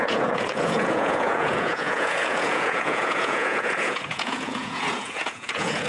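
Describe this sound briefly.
Skateboard wheels rolling over rough concrete, interrupted by several sharp clacks of the board striking the ground.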